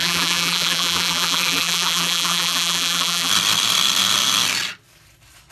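Electric food chopper with a glass bowl running, its motor whirring steadily as the blades grind leftover fast food. It runs for nearly five seconds, stops, and starts again about a second later as the top is pressed down once more.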